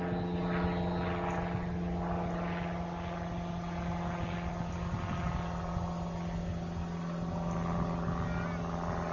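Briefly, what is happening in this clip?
A steady engine drone, one constant low hum with several overtones, running throughout, with faint voices beneath.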